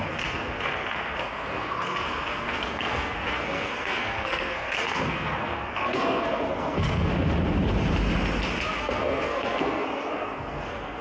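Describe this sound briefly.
Ice hockey play: skates scraping the ice, sticks clacking and the puck being struck, with players' shouts.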